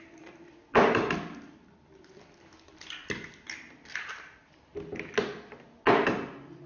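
Eggs being cracked on a plastic blender jar and dropped in: two loud knocks, about half a second in and near the end, with lighter taps between.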